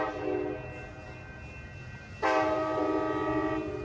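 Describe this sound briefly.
Amtrak San Joaquin locomotive's multi-chime air horn blowing a series of loud blasts as the train approaches.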